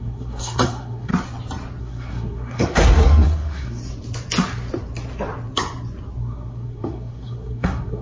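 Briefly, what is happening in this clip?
Spoon and bowl clinking and tapping irregularly during a meal.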